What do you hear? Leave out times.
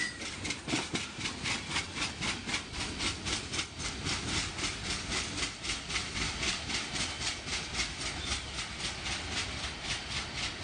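Coal hopper cars of a freight train rolling past, wheels clicking over rail joints with a steady rumble and rattle.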